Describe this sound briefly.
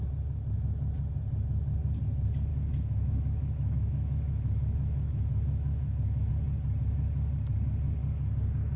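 BMW HP4 motorcycle's inline-four engine running with a steady low rumble.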